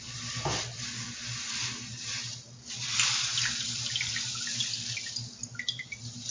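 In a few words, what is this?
dripping oil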